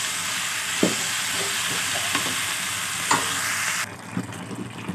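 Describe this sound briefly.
Green beans, potatoes and tomatoes sizzling in oil in a metal pan while a metal spoon stirs them, with a few sharp clicks of the spoon against the pan.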